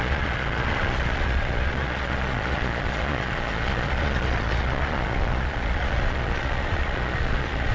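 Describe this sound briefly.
Train running along the rail line, a steady heavy rumble.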